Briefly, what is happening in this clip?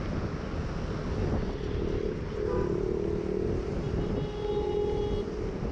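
Wind buffeting the microphone of a bicycle-mounted camera.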